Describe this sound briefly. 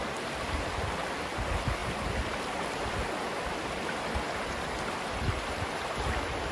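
Mountain stream rushing and splashing over rock ledges as a steady watery hiss, with occasional low buffets of wind on the microphone.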